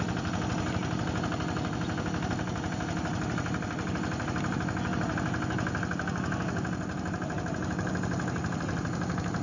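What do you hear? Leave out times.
Yanmar single-cylinder diesel engine on a two-wheel hand tractor running steadily under load as it pulls a moldboard plough through soft, wet paddy mud.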